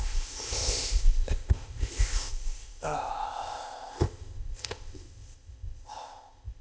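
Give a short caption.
A man's breathing and sighs close to the microphone.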